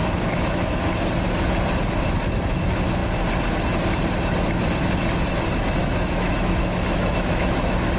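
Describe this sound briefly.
Diesel locomotives running at low speed: a pair of Class 08 shunters with English Electric six-cylinder engines drawing up and passing close by, beside a standing Class 50. Steady throughout.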